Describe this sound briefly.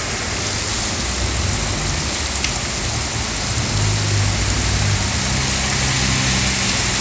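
Rain falling steadily as an even hiss.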